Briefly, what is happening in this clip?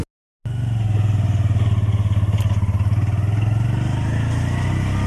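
Bajaj three-wheeler's engine running as it drives along the road. Its pitch climbs and drops back a few times as it speeds up and changes gear.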